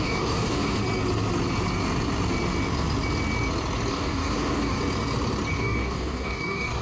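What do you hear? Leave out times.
Heavy diesel machinery running.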